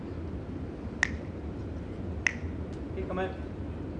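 Two sharp clacks of composite lawn bowls striking other bowls in the head, about a second and a quarter apart, each with a brief ring: a delivered bowl hitting bowls clustered around the jack.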